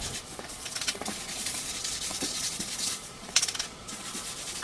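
Paint roller on a pole spreading wet floor sealer across an ash hardwood floor: a faint, steady rubbing swish, with a few small clicks about three and a half seconds in.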